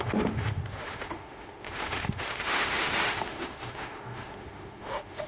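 Clear plastic wrapping rustling and crinkling as it is pulled off a petrol earth auger's powerhead, with a sharp knock about a third of a second in.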